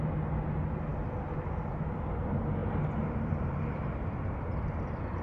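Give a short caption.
Diesel locomotive approaching, its engine running with a steady low drone.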